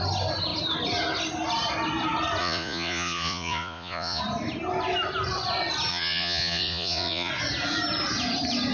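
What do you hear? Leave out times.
A chorus of many birds chirping and calling at once, with overlapping short calls and trills throughout. A low hum comes and goes underneath.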